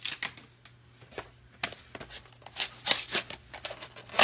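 Hands handling small cardboard blind boxes: scattered soft taps and rustles, a denser patch of handling noise about three seconds in, and a crisp click near the end as a box is pulled from the case.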